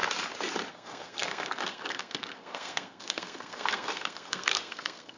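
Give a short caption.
Clear plastic bag over a flat-screen TV crinkling and rustling in irregular bursts as hands grip and shift it while a cardboard packing piece is slid into place.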